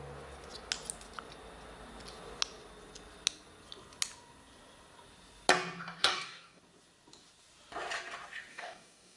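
Small plastic and metal Beyblade parts being handled and taken apart: scattered sharp clicks, then a few short scraping rasps around the middle and later.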